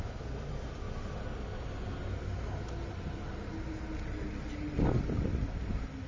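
MTR Island Line M-Train electric multiple unit running, heard from on board: a steady low rumble of wheels and running gear. A faint steady hum joins it about three seconds in, and a loud clatter comes about four and a half seconds in.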